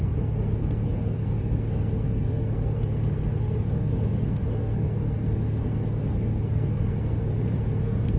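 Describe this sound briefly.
Peterbilt 379's straight-piped Detroit Diesel Series 60 inline-six running at a steady cruise of about 70 mph, a constant low drone heard from inside the cab.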